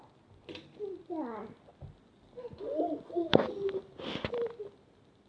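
A toddler babbling and making short wordless vocal sounds that slide up and down in pitch, with a sharp knock about three and a half seconds in.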